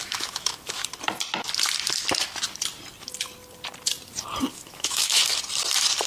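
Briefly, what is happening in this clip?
A metal spoon digging and scraping through a thick chocolate lava cake in a parchment-paper-lined dish, with the paper crinkling.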